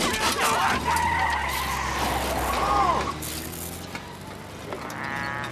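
A small car's engine running and pulling away with a tyre squeal, after a clatter as the drive-thru speaker box is torn off. About five seconds in, a drawn-out call with a rising pitch begins.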